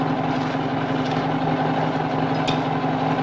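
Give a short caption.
An engine running steadily, giving a constant drone with a few faint clicks.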